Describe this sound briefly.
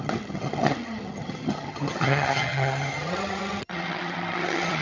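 Rally cars passing at speed on a special stage, the engines revving hard, the pitch rising and falling through gear changes. Two passes.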